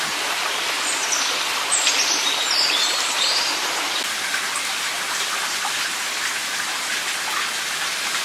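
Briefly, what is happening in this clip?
Steady outdoor hiss, like a constant wash of water or wind noise.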